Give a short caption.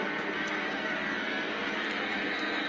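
Model autorack freight cars rolling past on Lionel O-gauge track, a steady rolling noise of metal wheels on the rails.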